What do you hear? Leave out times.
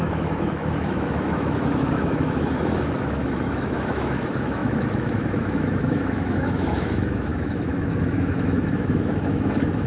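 Motorcycle engine running under way, with road and wind noise.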